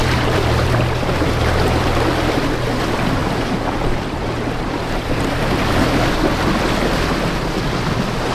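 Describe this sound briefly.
Water rushing past the hull and wind, from a disabled fishing boat being towed with its own engine silent.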